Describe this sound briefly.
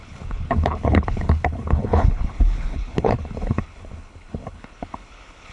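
Seawater surging and splashing in a narrow hole in the rock, irregular sharp splashes over a low rumble.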